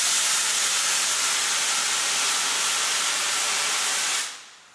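Steam locomotive letting off steam: a loud, steady hiss that cuts off about four and a half seconds in.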